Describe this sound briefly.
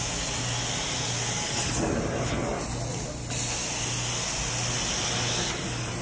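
Carpet-cleaning extraction wand spraying and sucking water from a rug: a steady hiss of suction over a low motor hum. The hiss grows louder and brighter in stretches as the wand is drawn across the pile.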